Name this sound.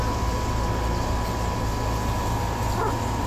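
puppy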